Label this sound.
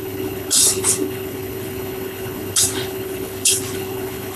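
wok stirring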